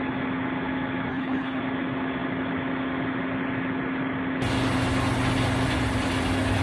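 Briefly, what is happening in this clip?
Steady mechanical drone with a strong constant hum.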